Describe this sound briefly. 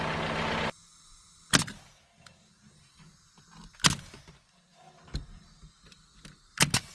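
John Deere compact tractor's diesel engine running steadily.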